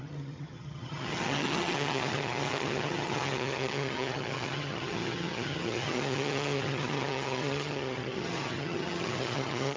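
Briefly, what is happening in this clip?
Hot rod's engine revving hard during a burnout while its rear tires spin.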